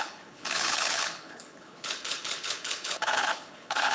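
Camera shutters firing in rapid continuous bursts, about five short runs of fast clicking with brief pauses between them.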